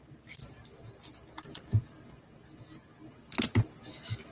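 A few sharp clicks and taps from handling close to the microphone: one about half a second in, a quick cluster about one and a half seconds in, and a louder double click about three and a half seconds in, followed by a soft rustle.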